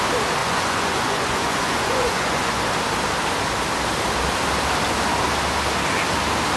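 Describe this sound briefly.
Steady outdoor hiss by a lake.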